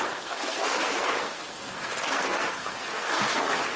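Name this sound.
water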